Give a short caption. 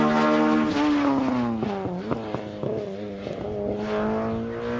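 Rally car engine at high revs on a special stage.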